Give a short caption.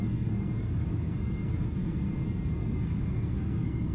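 Jet engine noise heard inside the cabin of a Boeing 777-300ER with GE90-115B engines: a steady low drone with a thin constant whine above it, holding the same level throughout.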